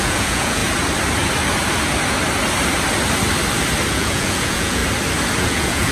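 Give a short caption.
Congo River whitewater rapids rushing: a loud, steady noise of churning, breaking water that never lets up.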